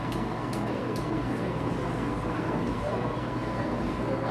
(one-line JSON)
{"title": "The Canadian Grilling Company, Mackintosh-Corry Hall, University Ave, Kingston, ON, Canada - The Canadian Grilling Company", "date": "2018-03-20 17:45:00", "description": "Please refer to the audio file for names of the location and the recordist. This soundscape recording is part of a project by members of Geography 101 at Queen’s University.", "latitude": "44.23", "longitude": "-76.50", "altitude": "92", "timezone": "America/Toronto"}